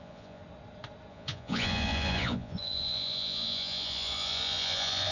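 CNC router starting a job: a short burst of machine-motor movement, then the spindle motor starting with a steady high whine and a tone that rises slowly as it spins up.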